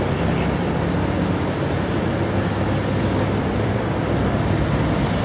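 Steady low rumble of distant road traffic, even in level throughout, with no clear club strike standing out.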